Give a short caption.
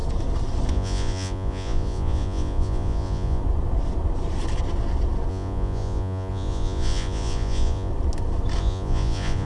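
Inside a stationary car's cabin.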